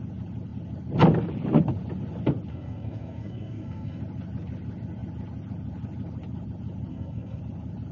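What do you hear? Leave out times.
Steady engine and road hum inside a car cabin.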